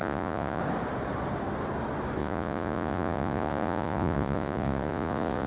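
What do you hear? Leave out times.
Steady city street traffic noise.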